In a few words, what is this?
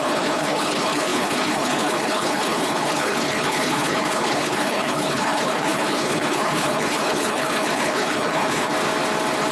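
hydraulic machine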